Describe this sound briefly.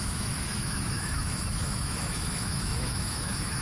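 Outdoor ambience: a steady high insect drone over a low wind rumble.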